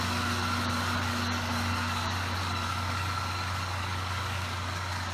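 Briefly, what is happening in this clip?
John Deere 4250's six-cylinder turbo diesel running steadily under load while it pulls a trailed mower through standing grass.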